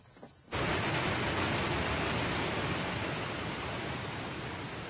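Rushing floodwater from a dam release, a loud steady wash of water that starts abruptly about a second in.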